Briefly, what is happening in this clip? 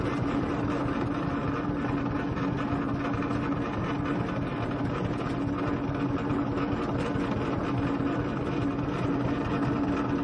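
Vintage John Deere two-cylinder tractor engine running steadily while the tractor drives across a field, heard close up from the seat.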